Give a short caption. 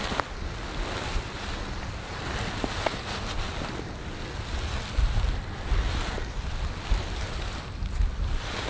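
Wind buffeting the microphone, a steady rumbling hiss.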